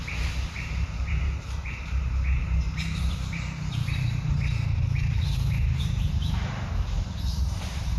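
A short chirping call repeated evenly, about two a second, over a low steady rumble; the calling stops about five and a half seconds in, and a brief rustle follows near the end.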